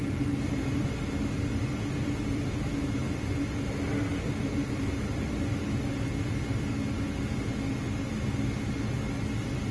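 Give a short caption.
Boeing 777-300ER's GE90 jet engines at low taxi power, heard inside the cabin by the wing: a steady low rumble with a thin, steady high whine, while the airliner taxis onto the runway before its takeoff run.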